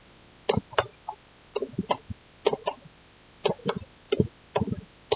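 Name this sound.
computer mouse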